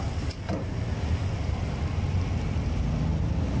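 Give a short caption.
A metal spatula scraping and tossing stir-fried beef in a wok, with a few sharp clicks of metal on the pan, over a loud, steady low rumble.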